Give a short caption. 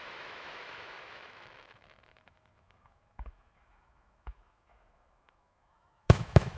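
Fireworks display.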